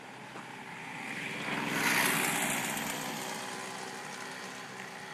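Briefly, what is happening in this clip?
A vehicle passing close by.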